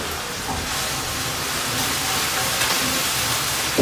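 Green peppers frying in oil in a pan on the hob, a steady sizzle.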